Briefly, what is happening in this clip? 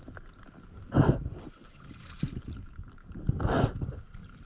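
Stand-up paddleboard paddle strokes, the blade dipping and pulling through the water, over a steady rumble of wind on the microphone.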